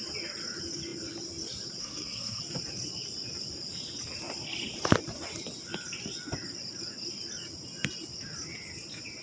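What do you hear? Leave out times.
A dense, steady chorus of insects trilling.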